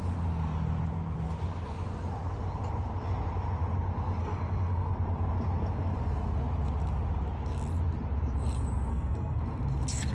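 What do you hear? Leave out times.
Steady low rumble of road traffic and motor vehicles, swelling and easing as cars pass.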